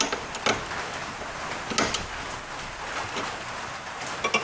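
Heavy rain falling steadily. Over it come a few sharp metallic clicks from a ratcheting spanner tightening bolts, the loudest about two seconds in and a short cluster near the end.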